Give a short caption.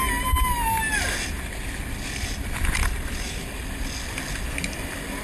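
Steady low rumble of a sportfishing boat and the sea, with wind on the camera's microphone.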